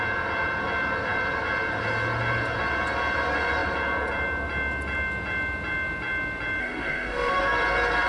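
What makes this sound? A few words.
train horn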